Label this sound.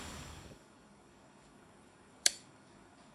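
switch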